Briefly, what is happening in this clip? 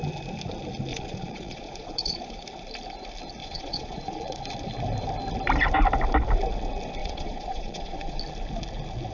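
Underwater sound through a camera housing: a steady low rush of water.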